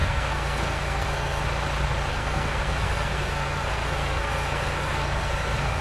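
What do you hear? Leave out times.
Highway HHF truck-mounted pressure digger running.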